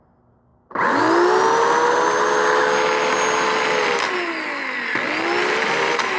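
Poulan 16-inch electric chainsaw starting about half a second in and running at a high whine, dipping and spinning back up about four and a half seconds in, then winding down in falling pitch near the end. The saw is powered from a 96-volt battery pack.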